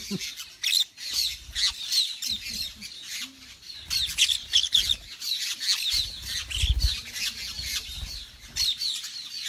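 A flock of parakeets, maroon-bellied conures among them, chattering in a continuous stream of short, shrill chirps and squawks while feeding.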